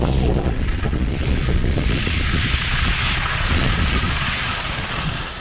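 Wind buffeting a pole-mounted action camera's microphone during a downhill ski run, over the hiss of skis sliding through powder snow. Both ease off near the end.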